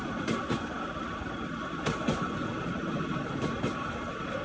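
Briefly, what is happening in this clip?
Pedal-powered rail bike's steel wheels rolling along railway track: a steady rumble and faint hum, with sharp clicks, often in close pairs, as the wheels cross rail joints.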